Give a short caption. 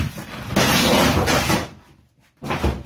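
Brown packing paper crinkling and rustling as it is torn and pulled off a cardboard box, with the cardboard sliding and knocking. It comes in loud irregular bursts with brief pauses.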